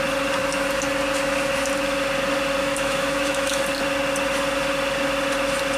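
Steady low electrical hum with hiss, and a few faint light ticks of small parts being handled by hand.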